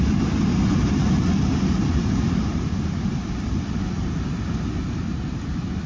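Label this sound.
dam spillway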